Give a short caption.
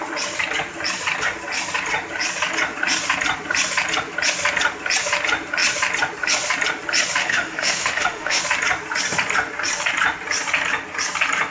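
Heidelberg GTO two-colour sheetfed offset press running in production.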